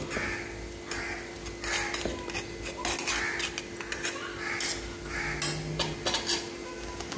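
Steel spoon clinking and scraping against a steel puttu mould and a steel pan while masala is spooned in, a string of light, irregular clinks.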